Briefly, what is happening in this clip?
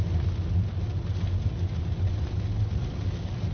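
Inside a car driving at speed through heavy rain: steady low road and tyre rumble, with rain hitting the windshield and body.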